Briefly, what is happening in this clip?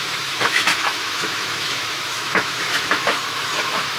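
Handling noises close to the microphone: a string of light clicks and scrapes.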